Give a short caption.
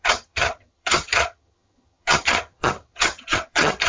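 Clover 810S manual typewriter being typed on.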